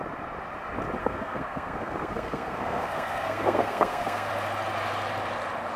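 1972 Buick Gran Sport's V8 running as the car drives toward and past, loudest as it goes by about four seconds in, then fading as it pulls away.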